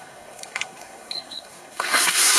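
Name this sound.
cordless drill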